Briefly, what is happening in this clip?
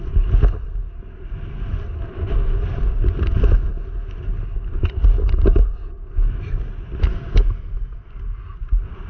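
Strong wind buffeting the microphone in an uneven, gusting rumble. Over it, skis scrape across wind-crusted snow, with frequent sharp clicks and knocks.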